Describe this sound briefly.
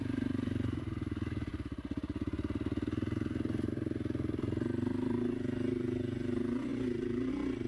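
KTM dirt bike engine running at low, varying revs as the bike is ridden slowly along a soft, sandy single-track trail.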